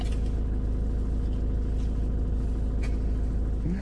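Van engine idling: a steady low hum, with a couple of faint clicks and a short rising squeak near the end.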